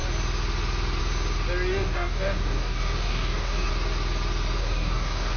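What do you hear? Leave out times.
Deck-mounted gasoline-engine air compressor running steadily at constant speed, loud and close, feeding air to a diver below.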